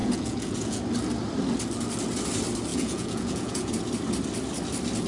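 Dry barbecue rub being shaken from a plastic shaker bottle onto a rack of ribs: a run of quick, irregular rattling ticks over a steady low hum.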